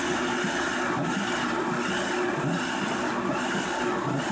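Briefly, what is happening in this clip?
A 19-year-old Vitamix blender running steadily, grinding a full jar of dry shredded unsweetened coconut in the first stage of turning it into coconut butter.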